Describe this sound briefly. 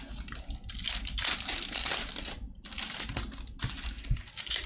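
Foil trading-card pack wrappers crinkling and tearing as packs are ripped open by hand, in a run of crackly bursts that come and go.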